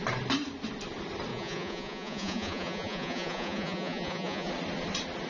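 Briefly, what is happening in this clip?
Steady hum of workshop machinery with scattered sharp metallic clinks and knocks, from black-painted sheet-metal air filter canisters being hung on the hooks of a chain-driven conveyor.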